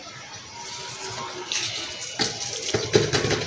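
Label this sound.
bird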